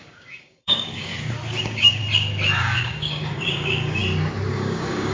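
Birds chirping in the background, a run of short high notes a few times a second, over a low steady hum. The sound starts about a second in after a moment of silence.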